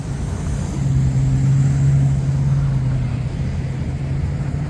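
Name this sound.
engine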